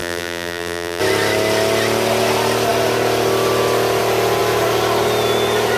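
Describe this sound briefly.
Pickup truck engine held at high revs during a burnout, the rear tire spinning in place against the pavement.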